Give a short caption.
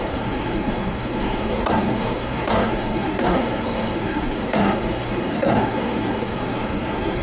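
Hammer striking a tyre-type flexible coupling to drive it onto a shaft between motor and pump.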